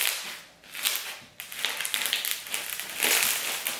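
Crunchy clear slime packed with sugar beads being squeezed and kneaded in the hands, giving a dense crackling crunch. The crunch comes in several swells, one with each squeeze.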